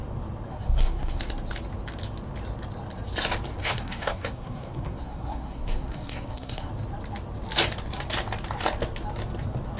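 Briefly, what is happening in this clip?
Trading card packaging being torn open and crinkled by hand, in short, irregular rips and rustles with quiet gaps between them.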